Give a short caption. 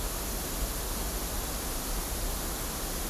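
Steady pink noise test signal played from a loudspeaker, unchanging hiss across the whole range.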